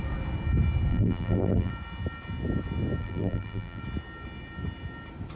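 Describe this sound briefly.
Level crossing warning alarm ringing with a steady high tone, over the fading low rumble of a departing freight train.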